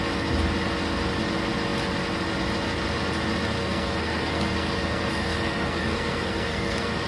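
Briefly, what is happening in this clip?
Steady mechanical hum of a running room appliance, with several constant tones held throughout.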